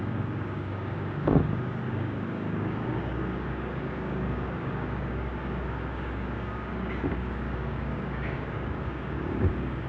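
A steady low mechanical hum, dropping slightly in pitch a few seconds in, with a single sharp knock about one and a half seconds in.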